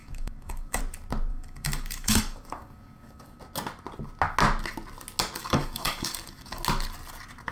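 A hockey card box being unwrapped and opened by hand: irregular crinkling and tearing of wrapping and rustling cardboard, broken by several sharper clicks and snaps.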